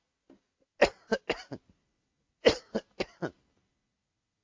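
A man coughing in two short fits of several sharp coughs each, the first about a second in and the second near the middle.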